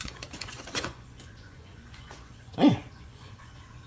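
Aluminium foil crinkling in a run of quick small crackles over about the first second, as the foil cover of a foil pan is handled; then faint room tone, and a man exclaims "Damn" near the end.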